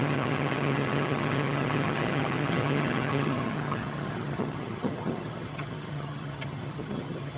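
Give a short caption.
Car running with its new Michelin Endurance XT wiper blades sweeping a wet windshield, a steady hum with a little squeak from the blades.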